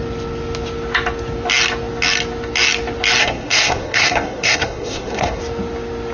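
Hand ratchet clicking through a run of about eight short strokes, roughly two a second, as it turns in the small screw that holds a brake rotor to the hub. It is being run in only to hand tightness.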